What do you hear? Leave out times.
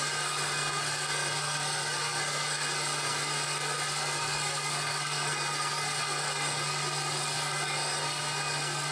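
Air hissing back into a vacuum oven chamber through its release valve after the vacuum is released. The hiss fades slowly as the pressure climbs back toward atmospheric, over a steady low hum.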